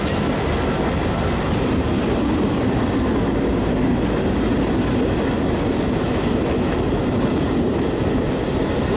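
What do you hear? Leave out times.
Passenger train running along the line, heard from an open coach window: a steady rumble of wheels on rail with clicks over the rail joints.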